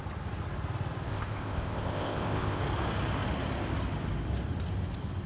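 A motor vehicle running close by: a low rumble underneath, with its wider engine and road noise swelling to a peak about halfway through and easing off, as a vehicle passing does.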